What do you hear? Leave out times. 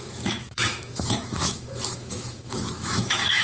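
A metal spoon stirring and scraping in a glass bowl, mixing crumbled lachha semai vermicelli with raw egg, coconut and sugar into a thick mixture. Irregular clinks and scrapes of the spoon against the glass.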